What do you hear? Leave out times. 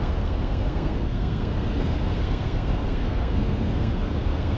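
Steady road and wind noise of a car driving through town streets.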